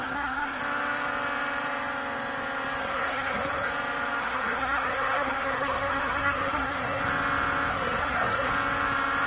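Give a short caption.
Walkera Scout X4 quadcopter's four motors and propellers humming steadily, heard from on board the drone.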